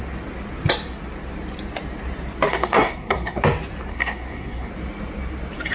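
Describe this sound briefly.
Tableware being handled on a wooden tray: a click.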